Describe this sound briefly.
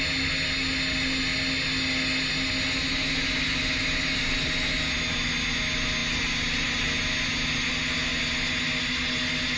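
Electric motors and propellers of a 10-inch FPV quadcopter humming steadily in cruising flight, the pitch wavering slightly now and then, under a constant hiss.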